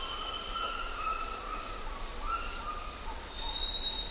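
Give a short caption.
Several birds calling over a steady background hiss of forest ambience.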